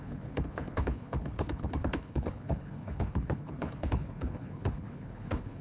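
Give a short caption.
Computer keyboard being typed on.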